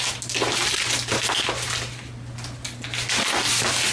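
Crinkling and rustling of a mail package's wrapping as it is picked up and handled, with a louder rustle about three and a half seconds in.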